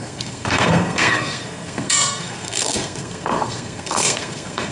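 A string of short clatters, clicks and rasps, about eight over five seconds, from a stretcher and equipment being handled around a patient.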